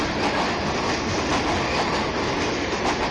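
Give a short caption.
Freight train cars rolling past at close range, steel wheels on the rails making a loud, steady noise throughout.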